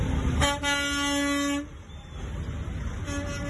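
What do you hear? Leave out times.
Semi-truck air horn blowing a steady held note over low diesel engine rumble.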